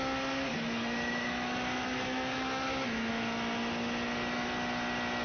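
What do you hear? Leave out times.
Porsche 919 Hybrid LMP1 car's turbocharged 2.0-litre V4 engine at racing speed, heard onboard.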